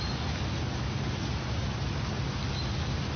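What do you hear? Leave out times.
Meadow ambience.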